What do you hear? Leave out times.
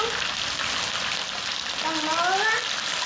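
Meat patties sizzling steadily in hot oil in a pan.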